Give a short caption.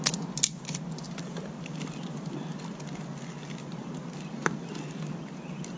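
Food cooking in hot oil.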